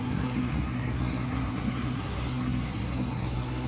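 A machine running steadily with a low, even hum.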